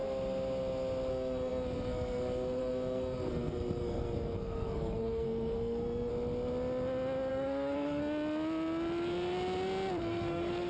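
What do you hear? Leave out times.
Suzuki GSX-R1000 superbike's inline-four engine at racing speed, its pitch climbing under acceleration and dropping sharply several times at gear changes, with long swells and dips through the corners. A steady rush of wind runs underneath.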